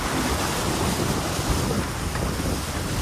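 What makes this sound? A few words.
water splashing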